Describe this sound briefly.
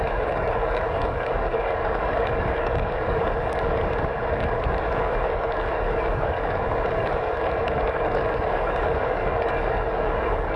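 Steady wind rush and road noise on a bicycle-mounted camera's microphone while riding.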